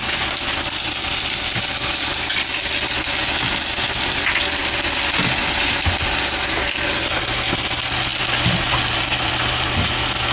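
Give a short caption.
Sliced onions, mushrooms and red pepper sizzling as they sauté in a stainless steel saucepan, with scattered short clicks of a utensil on the pan.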